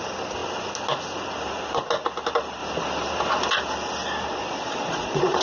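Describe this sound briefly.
Irregular clicks and knocks of a metal pry tool working plastic ball-and-socket mounts off a fog light housing.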